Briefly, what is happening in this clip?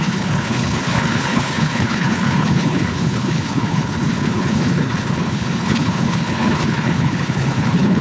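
Heavy machinery, most likely a sugar beet harvester, with its diesel engine running.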